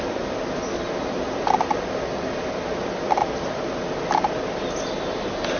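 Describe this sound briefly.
Pileated woodpeckers pecking at a tree trunk: a few single knocks.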